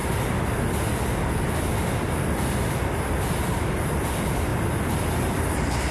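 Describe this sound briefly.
New York City Subway train running on the rails: a loud, steady rumble and rattle of wheels on track.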